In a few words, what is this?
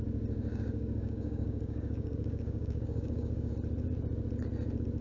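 motorcycle engine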